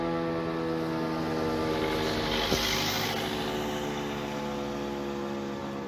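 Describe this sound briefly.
Rooftop civil defense siren sounding a steady wail that slowly grows quieter.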